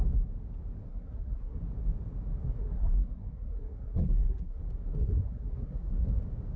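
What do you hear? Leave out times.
Steady, deep road and tyre rumble inside the cabin of a moving car, with occasional short thumps.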